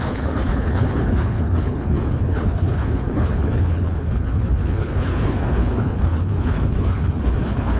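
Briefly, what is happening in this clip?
Double-stack intermodal freight cars rolling past at close range: a steady low rumble of steel wheels on the rails.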